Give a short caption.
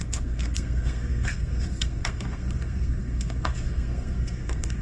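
Light, irregular clicks and ticks of small screws and a screwdriver against a carburetor body as a side cover's screws are started and driven in.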